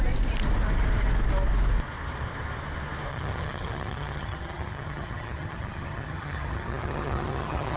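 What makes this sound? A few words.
bus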